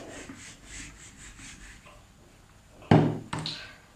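Whiteboard eraser wiped quickly back and forth across the board, a dry rubbing at about five strokes a second, for about two seconds. About three seconds in come two brief, louder sounds.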